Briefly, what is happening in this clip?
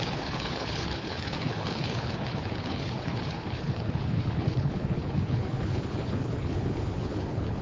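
Falcon 9 first stage's nine Merlin engines roaring during ascent, a steady, dense rumble of noise.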